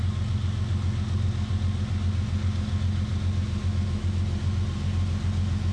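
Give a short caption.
Norfolk Southern diesel freight locomotives approach with a steady low engine drone.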